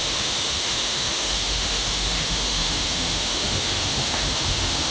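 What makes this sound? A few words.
background noise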